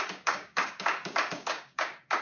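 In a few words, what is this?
clapping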